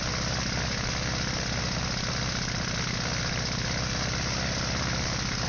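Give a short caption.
Lycoming O-290 four-cylinder air-cooled aircraft engine on a test stand running steadily and loudly with its propeller turning, on its first run-up after overhaul.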